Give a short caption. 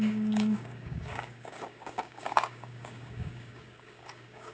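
Plastic-and-cardboard blister package handled while the tape along its sides is sliced with a blade: scattered small clicks, scrapes and crinkles, fairly faint.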